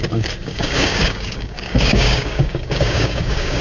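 Rustling and knocking of a person moving about in a tractor cab, with one louder, sharp thump about two seconds in.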